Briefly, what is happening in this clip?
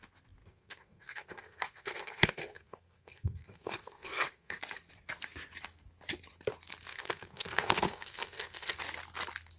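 Hands handling a small cardboard box.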